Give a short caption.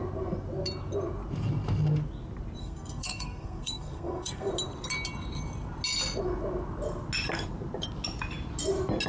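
Breakfast-table sounds: tea poured from a ceramic teapot into a cup.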